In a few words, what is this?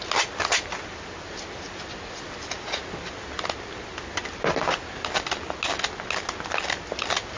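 crumbling block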